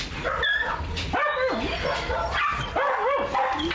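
A dog yelping and whining: about four short, high-pitched cries that rise and fall in pitch.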